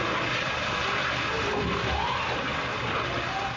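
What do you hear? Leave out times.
Hot water poured from a bowl into a non-stick pan of frying masala, the sizzle slowly dying down as the water goes in, with a metal spatula stirring and scraping through the thinning gravy.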